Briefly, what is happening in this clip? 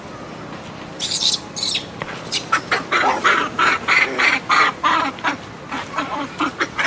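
Short high animal calls.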